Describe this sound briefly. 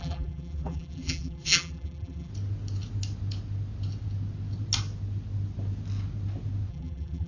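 Light metallic clicks and taps of a small precision screwdriver and parts on an opened laptop hard drive.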